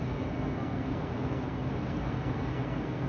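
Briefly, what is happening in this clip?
Steady machine drone with a low hum, even in level and without distinct knocks or clicks.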